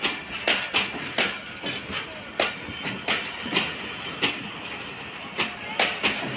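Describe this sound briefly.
Passenger train coaches rolling past, their wheels clacking over rail joints in irregular pairs and clusters over a steady rumble of running gear.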